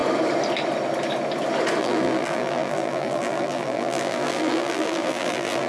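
Hot sauce bottle shaken in short dashes over a plate of food, with faint clicks, then a paper napkin rustling, over a steady low background hum.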